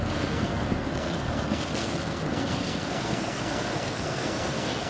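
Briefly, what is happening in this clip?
Hurricane wind and heavy driving rain making a steady rushing noise, with wind buffeting the microphone.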